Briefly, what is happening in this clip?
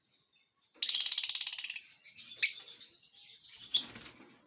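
Lovebird chicks giving short, high chirps over and over at an uneven pace.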